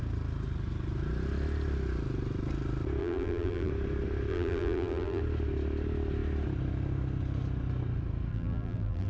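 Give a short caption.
Dirt bike engine running loud as the bike is ridden.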